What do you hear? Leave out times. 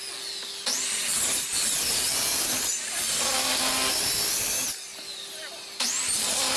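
Handheld electric circular saw making a series of short cuts, groove after groove, across a hardwood stair tread.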